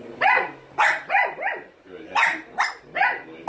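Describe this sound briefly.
Rough collie puppy barking over and over in short, high-pitched barks, often two or three close together, with only brief pauses between them.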